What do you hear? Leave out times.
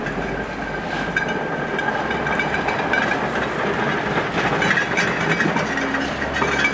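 Wooden levelling rakes dragged and scraping over bare, loose soil: a steady gritty scraping.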